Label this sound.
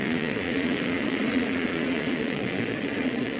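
ambient noise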